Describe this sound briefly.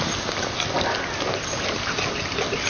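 Spice paste and freshly added water sizzling in a kadai on the stove, a steady hiss. A small bird chirps faintly throughout, about six short high falling notes.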